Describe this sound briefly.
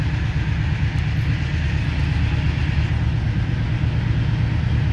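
Diesel freight locomotives approaching, a low engine drone that grows steadily louder as they near.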